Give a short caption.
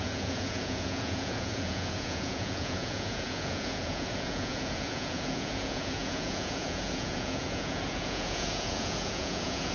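Steady running noise of crab-meat processing machinery, a continuous mechanical drone with a low hum and a steady mid-pitched tone.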